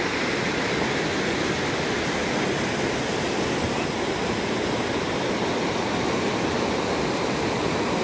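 Small waterfall pouring over boulders into a pool: a steady, loud rush of falling water.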